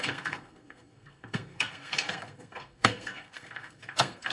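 Plastic power connectors and wiring being handled inside a desktop computer case: a string of sharp clicks and rustles as a 6-pin power plug is unplugged from the motherboard and the power-supply cable bundle is pulled aside.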